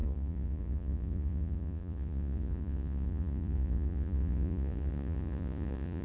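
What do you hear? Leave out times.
Car engine and road noise heard from inside the cabin while driving.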